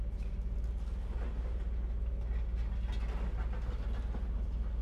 Basingstoke Road, Reading, UK - Demolition of old pink Art Deco factory recorded from Ultima Business Solutions Carpark
Recorded through the fence looking directly onto the building site until I was told to get off because it's private property.